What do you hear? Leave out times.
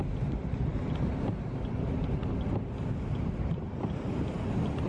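Wind and the low, steady rumble of a car driving through a blizzard, with wind buffeting the microphone.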